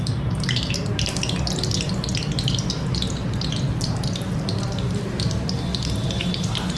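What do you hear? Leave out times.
Chicken samosas deep-frying in hot oil in a small iron kadai: a steady sizzle with many small crackles and pops, over a steady low hum.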